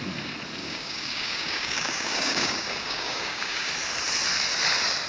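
Edges sliding and scraping over hard-packed piste snow, a steady hiss that swells twice, with wind rushing on the microphone.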